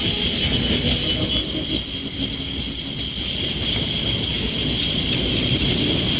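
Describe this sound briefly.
Insects calling in steady high-pitched pulsing trills.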